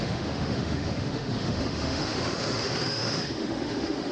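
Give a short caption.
Class 37 diesel locomotive 97301's English Electric V12 engine working hard as it pulls its train away, heard from a carriage window a few coaches back.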